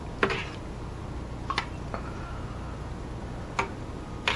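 A metal spoon clinking against the side of a stainless steel saucepan while stirring perogies in water: about five light, irregular taps, some with a brief metallic ring, over a faint steady low hum.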